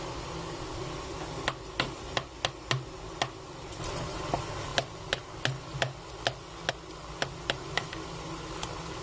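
Metal spoon clicking and tapping against a plastic bowl while mayonnaise is scooped onto chopped garlic: a string of sharp clicks, two or three a second, starting about one and a half seconds in and stopping near the end, over a steady low hum.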